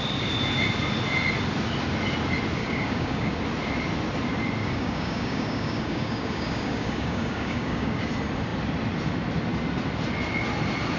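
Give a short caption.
Empty intermodal well cars rolling past on a curve: a steady rumble of wheels on rail.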